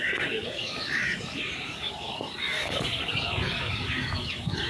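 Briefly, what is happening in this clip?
Birds calling outdoors.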